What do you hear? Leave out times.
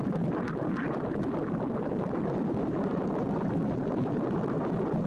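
Wind blowing across the camera's microphone: a steady, loud noise.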